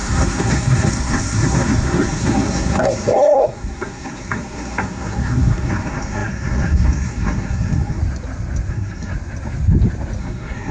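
Beyer-Garratt NG/G16 narrow-gauge steam locomotive moving off: steam hiss and chuffing, then a short, loud whistle blast about three seconds in. After it the hiss stops and the locomotive's quieter rumble and clanking on the rails carry on as it draws away, with a single heavy clunk near the end.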